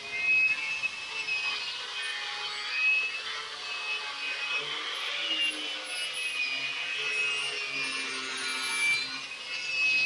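Metabo angle grinder running under load, its abrasive disc grinding paint and body filler off a car's steel body panel. A steady high whine with rasping that swells and dips as the disc is pressed on and moved.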